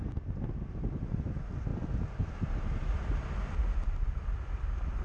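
Wind buffeting the microphone: a loud, gusty low rumble with a rushing hiss above it.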